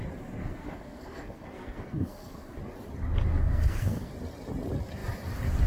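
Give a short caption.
Wind buffeting the phone's microphone in uneven gusts, a low rumble that swells and fades.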